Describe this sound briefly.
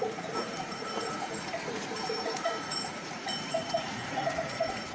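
Bells worn by a moving flock of sheep and goats, many at different pitches, clinking and clanking continuously as the animals walk.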